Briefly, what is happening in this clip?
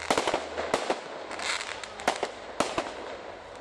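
Aerial fireworks display: a rapid string of bangs and crackling shell bursts.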